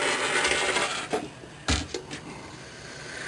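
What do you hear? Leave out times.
Handling noise: light metallic clicks and rattles.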